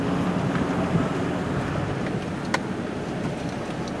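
Steady engine and road noise heard inside a slowly moving car, with one short sharp click near the end of the third second.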